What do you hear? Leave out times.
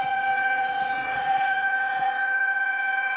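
Federal Signal 2001-SRNB rotating siren sounding its steady single-tone alert at about 776 Hz, the volume swelling and dipping as the horn turns.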